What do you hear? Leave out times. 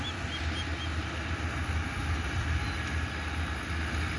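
Fiat 640 tractor's four-cylinder diesel engine running steadily under load, pulling a rotavator (rotary tiller) through the field.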